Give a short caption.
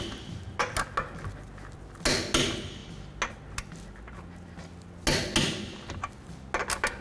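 Click-type torque wrench clicking as each wheel lug nut reaches its set torque of 140 foot-pounds.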